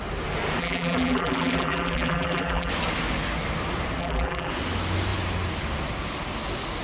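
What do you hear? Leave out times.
A road vehicle passing close by.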